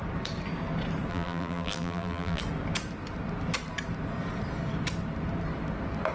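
About seven light, sharp clicks and taps scattered over several seconds, the loudest near the end, over a steady low hum.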